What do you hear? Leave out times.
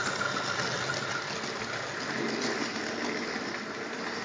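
Tri-ang Hymek model diesel locomotive running along the track with its train: a steady whir of the small electric motor and a rattle of the wheels on the rails.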